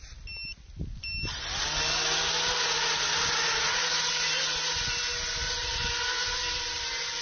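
FPV mini quadcopter: two short high beeps, then its motors spin up with a whine that rises briefly and settles into a steady multi-pitched hum as it lifts off. Gusts of wind buffet the microphone throughout.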